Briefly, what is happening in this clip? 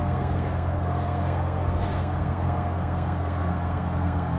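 The diesel engine and drivetrain of a New Flyer Xcelsior XD40 city bus, heard from inside the passenger cabin as the bus drives. The engine note falls back.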